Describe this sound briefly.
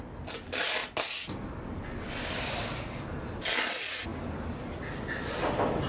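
Hands rubbing and smoothing woven embroidered fabric flat onto a lid panel, with irregular rustling and scraping handling sounds and a few sharp knocks.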